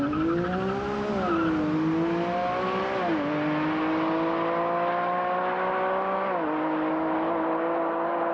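2023 Porsche 718 Cayman GT4 RS's 4.0-litre naturally aspirated flat-six accelerating hard away from the listener, its pitch climbing through each gear and dropping at three quick upshifts of the PDK dual-clutch gearbox, growing more distant.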